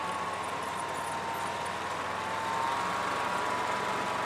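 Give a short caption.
Six-wheeled Gator utility vehicle driving over snow.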